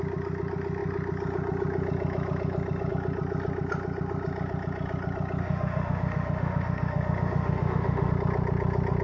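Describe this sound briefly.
Renault dCi four-cylinder diesel engine idling steadily, heard up close in the open engine bay.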